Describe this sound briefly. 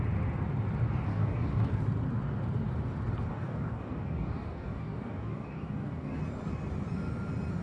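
City bus driving, its engine and tyre noise heard from inside the passenger cabin as a steady rumble.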